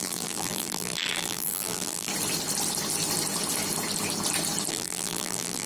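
Chicken karahi gravy simmering and bubbling in a steel pot, a steady soft hiss with faint crackle. A sharp click about a second in, and a smaller one just after.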